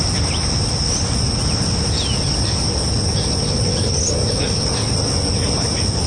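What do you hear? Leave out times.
Steady insect chorus: two unbroken high-pitched trills carry through without a pause, with scattered short falling chirps over them.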